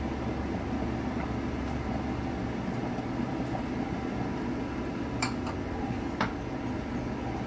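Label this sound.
pan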